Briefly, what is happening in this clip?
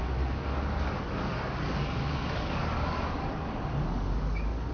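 City street traffic heard from a moving bicycle: a steady mix of car and truck noise with a deep rumble, plus a faint steady tone.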